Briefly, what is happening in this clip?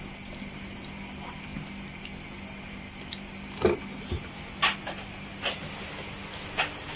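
A cockatiel bathing in a shallow water dish: mostly faint.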